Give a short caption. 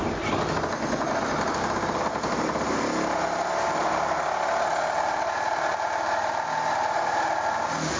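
Reciprocating saw running steadily as it cuts down through the wooden stud framing of a built-in.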